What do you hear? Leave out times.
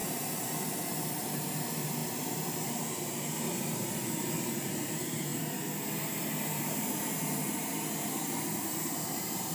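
Loud, steady, hissing test noise played through newly built UAP speaker boxes during a response check.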